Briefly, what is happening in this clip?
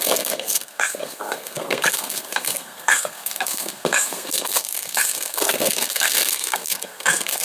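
Clear plastic shrink-wrap being torn and crinkled off a DVD case, a dense run of irregular crackles.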